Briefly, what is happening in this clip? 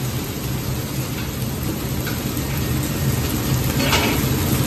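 Fried rice with beef sizzling in plenty of soybean oil in a wok on a gas burner, a steady hiss over a low hum, growing gradually louder.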